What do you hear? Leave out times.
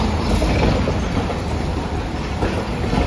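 Hiroden streetcar passing close by.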